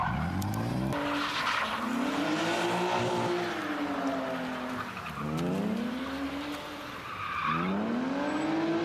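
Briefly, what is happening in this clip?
BMW E36 drifting.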